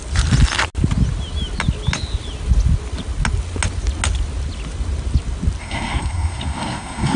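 Five sharp clicks, two close pairs and a single, from hard objects such as stones knocking together, over light rustling from handling on dry, stony ground.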